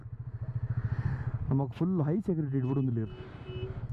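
Motorcycle engine running with wind noise under a man talking. Near the end a steady high beep sounds for about a second.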